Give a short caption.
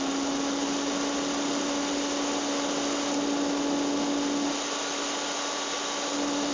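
Matsuviva electric cooling fan running at full speed: a steady motor hum under a loud rush of air, powerful like a small exhaust fan.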